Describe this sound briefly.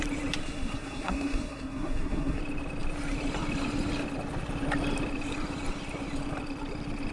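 Wind rushing over the microphone and small waves slapping a fishing boat's hull, over a steady motor hum that drops out briefly a few times. Scattered sharp clicks come from rod, reel and boat gear.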